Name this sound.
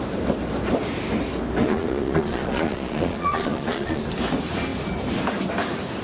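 freight train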